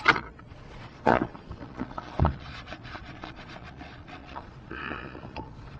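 Hand work on an open scooter engine crankcase: three sharp knocks in the first two and a half seconds, scattered light clicks, and a short stretch of rubbing about five seconds in.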